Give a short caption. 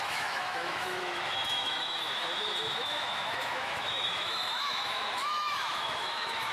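Busy volleyball tournament hall: a constant babble of players' and spectators' voices, with volleyballs being struck and bouncing on the courts.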